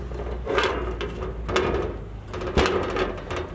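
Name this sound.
cloth on tray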